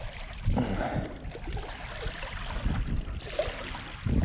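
Small waves lapping and washing against a muddy reservoir shore, a steady wash with low rumbles of wind on the microphone, the strongest near the end.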